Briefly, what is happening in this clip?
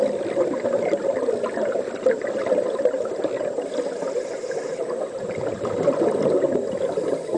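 Scuba regulator exhaust bubbles heard underwater.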